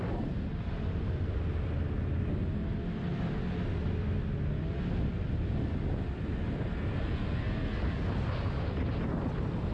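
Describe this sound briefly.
Snowmobile running at speed, its engine a steady drone whose pitch wavers up and down a little, under heavy wind noise on the microphone that swells in several gusts.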